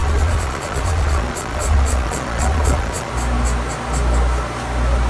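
Pencil scratching on sketchbook paper in quick short hatching strokes, about five a second, as shading is laid in. The strokes stop about four seconds in.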